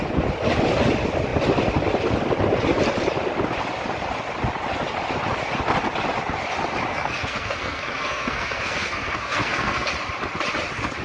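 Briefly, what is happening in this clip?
Passenger train running at speed, heard from on board: the steady noise of wheels on the rails, with continuous clatter over the track.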